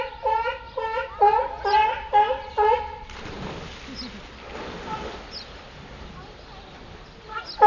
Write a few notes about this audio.
the seal was trying to convince the other seals to play with it and was very disappointed that they wouldn